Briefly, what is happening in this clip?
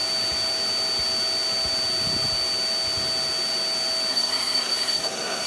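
Workshop dust extractor running steadily through the track saw's hose.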